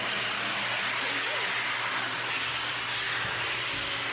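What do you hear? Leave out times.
Electric hand dryer running steadily: an even blowing whoosh with a low motor hum beneath.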